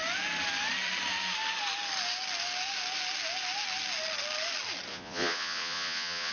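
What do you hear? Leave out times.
Die grinder running an abrasive stone against the valve seat and bowl of an aluminium cylinder head, blending out the marks left by the carbide burr. Its steady whine sags and recovers as the stone bears on the metal.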